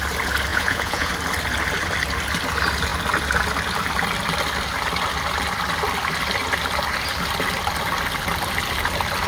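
Small garden waterfall splashing steadily over rocks into a pond, over a low rumble.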